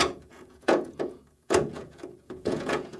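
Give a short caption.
Small curved scissors snipping through a clear polycarbonate RC truck body along a score line: a series of sharp snips and plastic crackles.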